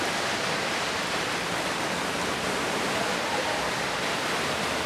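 Steady rushing wash of water splashing as water polo players swim and fight for the ball in the pool.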